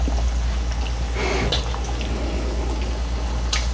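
Battered bacon strips frying in shallow oil in a skillet: a soft sizzle with scattered small crackles, a brief louder hiss with a sharp pop a little under two seconds in, and another sharp pop near the end.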